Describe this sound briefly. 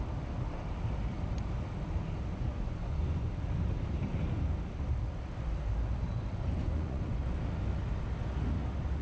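Continuous city street traffic noise heard from a moving bicycle: a steady, noisy low rumble with no single standout event.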